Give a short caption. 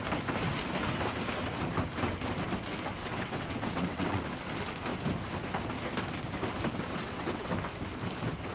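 Hailstorm.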